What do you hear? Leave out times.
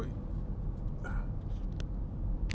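Steady low road and engine rumble heard inside a moving car's cabin, with a few light clicks of handling as the camera is turned around in its mount.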